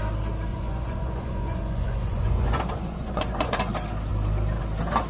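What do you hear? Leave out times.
JCB 3DX backhoe loader's diesel engine running steadily while the backhoe digs and swings.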